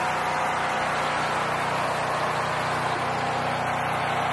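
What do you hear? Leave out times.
Small petrol engine of a log splitter running steadily.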